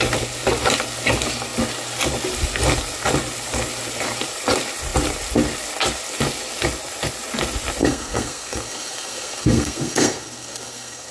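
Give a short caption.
Clams in their shells go into a saucepan of garlic and lemon zest frying in butter and olive oil.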